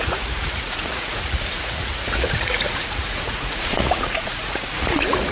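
River water flowing around a wading angler, with a low rumble underneath and a few small knocks about three and a half and four and a half seconds in.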